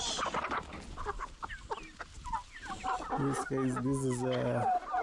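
A flock of domestic chickens clucking as they crowd in to peck at crumbled ugali, with a low drawn-out call lasting about a second and a half near the middle.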